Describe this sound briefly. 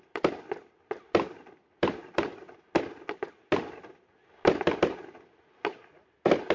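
Aerial fireworks bursting.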